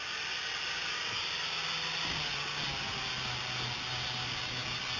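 Angle grinder with a flap disc running steadily as it sands the epoxy-and-fiberglass seam inside a plywood boat hull, a loud hiss over the motor's hum. The motor's tone drops a little about two seconds in.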